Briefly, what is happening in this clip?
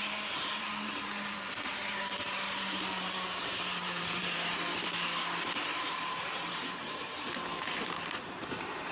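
HO-scale model train running on track: a steady motor hum that drifts slightly lower in pitch, under a hiss of wheels on the rails, with a few sharp clicks.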